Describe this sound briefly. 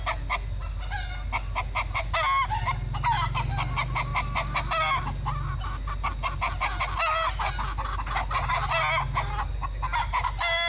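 Domestic chickens, a rooster among hens, clucking rapidly and without pause, in louder and softer spells; the uploader takes these calls for courting. A steady low hum lies underneath.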